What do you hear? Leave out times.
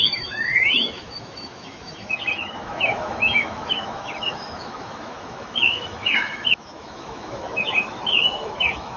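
Songbirds chirping and singing in quick clusters of short notes.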